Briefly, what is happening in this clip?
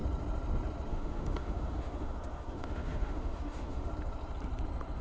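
Motorcycle ridden slowly along a dirt track, its engine running steadily under a heavy low rumble.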